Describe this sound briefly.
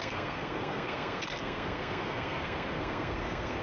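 Camera shutter clicks.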